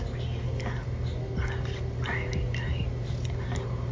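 A woman whispering softly, with a few small clicks, over a steady low hum.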